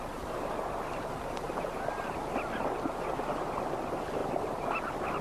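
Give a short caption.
A colony of southern carmine bee-eaters calling.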